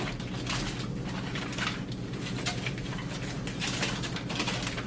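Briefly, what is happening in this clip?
Aluminium foil crinkling and crackling as several layers of wrapping are pulled and torn open by hand, in a steady stream of irregular crackles.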